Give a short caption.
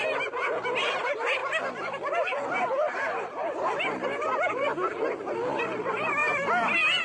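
A pack of spotted hyenas giggling together, many rapid high-pitched laughing calls overlapping without a break.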